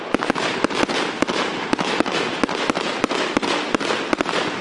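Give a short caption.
Fireworks: a bang with a fading crackle.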